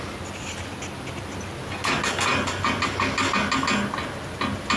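Guinea pig close to the microphone making rapid light clicks, about five or six a second, starting about two seconds in.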